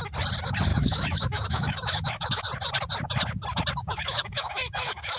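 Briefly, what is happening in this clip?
Chukar partridges calling: a continuous, rapid run of harsh clucking calls.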